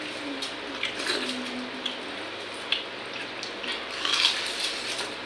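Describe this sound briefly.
Hands scooping and mixing watery fermented rice (pakhala) in steel bowls, with small clinks, chewing and slurping as two people eat it by hand.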